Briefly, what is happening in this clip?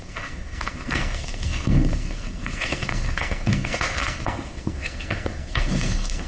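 Paper wrapper and foil of a chocolate bar crinkling and rustling as it is handled and unwrapped by hand, in faint, irregular crackles.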